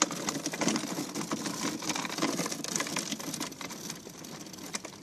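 Electric self-balancing unicycle rolling over rough, gritty asphalt: a rushing tyre noise dotted with many small crackles.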